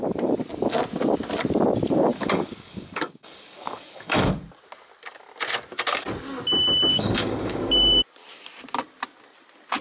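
Sounds of getting into a car: handling noises and keys jangling, a loud thump about four seconds in as the car door shuts, then the key going into the ignition with two short high beeps.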